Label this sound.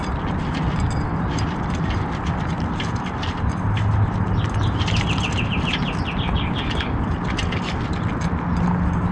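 songbird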